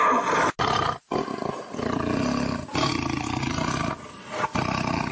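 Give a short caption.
Tiger roaring, one loud roar after another with only short breaks. The sound cuts off suddenly a few times, where separate recordings are joined.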